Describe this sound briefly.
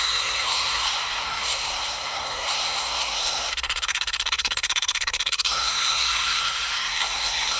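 Noisy, hissing dark-ambient soundtrack with a faint thin high tone that comes and goes.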